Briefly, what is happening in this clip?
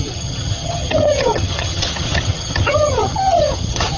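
Baby macaques calling.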